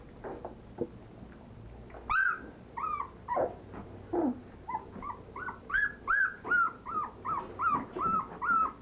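Young standard poodle puppy whimpering in a run of short, high, arching cries, about two or three a second, starting nearly two and a half seconds in and going on steadily. Before the cries come faint soft clicks of puppies lapping at soaked kibble in the bowl.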